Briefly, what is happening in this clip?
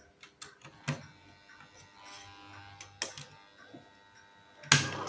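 Small clicks and taps of film and a plastic take-up reel being handled while threading a LOMO Russ 8mm/Super 8 projector.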